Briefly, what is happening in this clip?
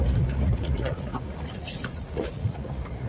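2014 Jeep Wrangler Unlimited's 3.6-litre V6 running at low speed, heard from inside the cab as a low rumble with scattered knocks and rattles.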